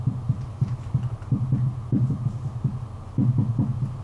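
Marker pen writing on a whiteboard: a string of soft, irregular low taps and knocks as each stroke is drawn, over a steady low hum.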